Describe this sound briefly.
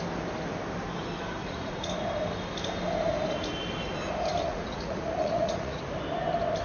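Spotted dove cooing.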